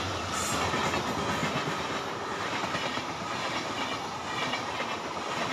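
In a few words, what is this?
passing train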